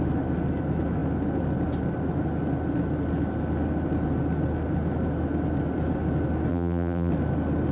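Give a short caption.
Steady cabin noise inside a Boeing 737-700 in flight: the rush of air over the fuselage and the low hum of its CFM56-7B jet engines, with a thin steady whine above.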